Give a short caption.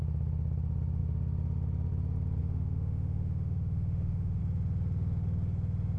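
Harley-Davidson Road Glide's V-twin engine running steadily under way.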